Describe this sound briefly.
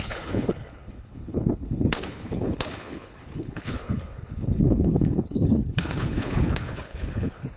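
Shotguns firing on a pheasant shoot.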